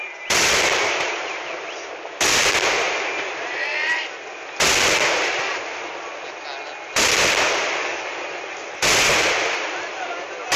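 Kerala temple-festival fireworks (vedikkettu): six heavy explosions go off about every two seconds, each a sudden loud bang that fades slowly before the next.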